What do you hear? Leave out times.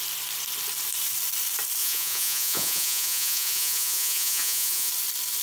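Mushrooms, wood ear fungus and chestnuts sizzling in a little oil in a stainless steel frying pan while a wooden spatula stirs them, with a few clicks and scrapes of the spatula against the pan. A steady low hum runs underneath.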